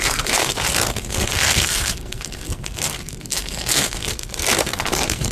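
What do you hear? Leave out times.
Foil trading-card pack wrappers being crinkled and torn open by hand, with cards slid out and handled, in irregular bursts of crackling.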